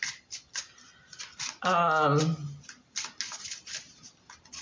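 Tarot cards being handled and shuffled on a tabletop: a run of quick, light clicks and flicks. About two seconds in, a brief wordless vocal sound is louder than the cards.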